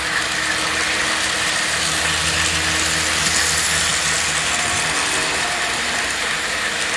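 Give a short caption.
HO scale model trains running on a layout, with a steady engine-like drone and a constant high whine; the low engine note shifts pitch a few times.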